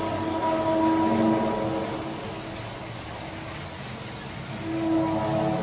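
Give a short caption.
A loud, drawn-out, trumpet-like drone of several tones sounding over the valley.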